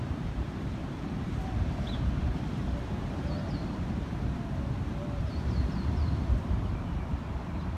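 Wind on the microphone, a steady low rumble, with a few faint bird chirps now and then.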